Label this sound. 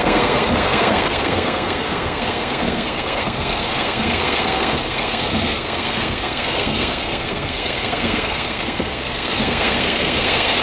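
rain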